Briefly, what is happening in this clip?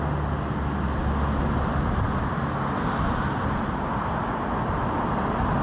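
Steady rush of river water flowing around a wading angler.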